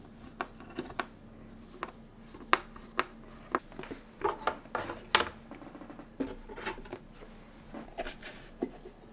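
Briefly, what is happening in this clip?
Handling noise from the plastic parts of a Bambu Lab AMS lite and its stand.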